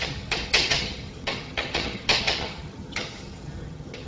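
Chalk writing on a blackboard: a quick, uneven run of about a dozen chalk taps and scratches over the first three seconds, then it stops.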